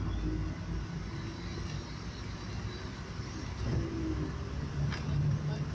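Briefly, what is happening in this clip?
Engine and road noise of a moving vehicle heard from inside the cabin: a steady low drone that swells a couple of times over a haze of tyre and traffic noise.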